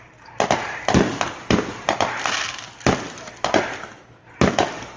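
Aerial fireworks going off in a rapid string: about a dozen sharp bangs, some in quick pairs, with a crackling hiss between them about halfway through.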